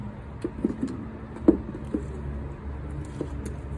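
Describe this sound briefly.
Light clicks and taps of metal hand tools as needle-nose pliers are handled and set against a crankshaft front oil seal in a timing chain cover, over a low steady hum. About half a dozen irregular taps.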